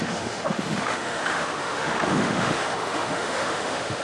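Steady rushing noise of riding down a snowy ski slope: wind buffeting the microphone and edges sliding and scraping over packed snow, with a sharper louder scrape a little past halfway.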